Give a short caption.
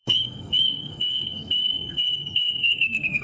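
A cuckoo singing.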